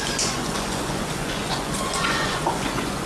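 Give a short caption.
Close-miked eating of a breaded baked mussel (cozze gratinate): lips and teeth working the hard, sticky breadcrumb topping off the shell and chewing it, heard as scattered soft clicks and smacks.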